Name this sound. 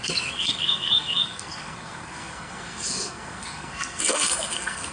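fish splash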